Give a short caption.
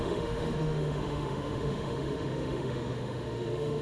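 1991 Mazda MX-5's 1.6-litre four-cylinder engine, recorded on board, pulling hard and climbing steadily in revs.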